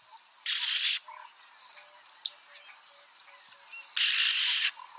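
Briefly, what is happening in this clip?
Yellow-billed oxpeckers calling.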